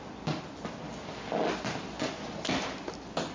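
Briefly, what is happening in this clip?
A cat rolling and scrambling on a leather sofa: a string of short bumps and rubs of paws and body on the leather.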